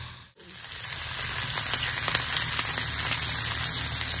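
Jalebi fish (tilapia) frying in hot oil: a steady sizzle with small crackles. It cuts out briefly about half a second in, then resumes.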